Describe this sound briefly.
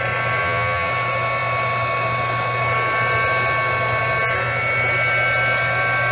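Small handheld electric air blower running steadily: a motor whine over a rush of air and a low hum, its flexible nozzle blowing wet acrylic paint across the canvas.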